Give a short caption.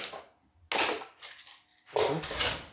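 Hard objects such as tools knocking and clattering as they are handled and moved about.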